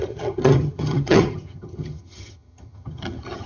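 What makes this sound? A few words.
VCR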